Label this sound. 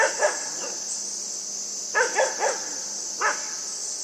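dog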